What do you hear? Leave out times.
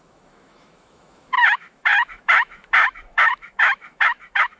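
Push-button turkey call worked by hand.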